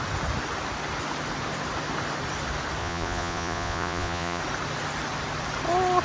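Steady, even background hiss, with a brief pitched sound that rises and then holds, about five and a half seconds in.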